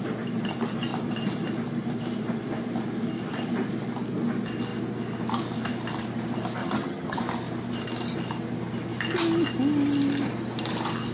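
Bullmastiff puppies playing with hard plastic toys on a tile floor: irregular clattering, knocking and clicking of plastic on tile, loudest about nine seconds in, with a short squeak of about a second there.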